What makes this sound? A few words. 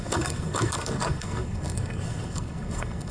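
chisel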